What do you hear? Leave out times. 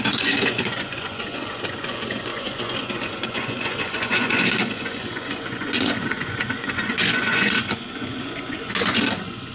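Glass marbles rolling through a plastic marble run, clicking and clattering over and over as they run down the tracks and spirals and drop into the catch bowl, over the steady hum of the run's motorized elevator lift.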